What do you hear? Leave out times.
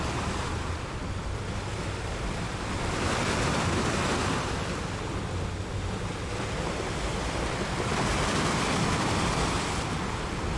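Ocean waves on a windy shore.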